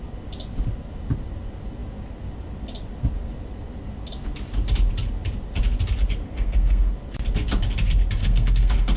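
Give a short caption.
Typing on a computer keyboard in three bursts, with scattered single key clicks in between.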